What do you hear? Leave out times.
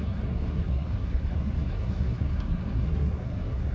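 Narrow-gauge diesel locomotive running as it draws near with its coaches.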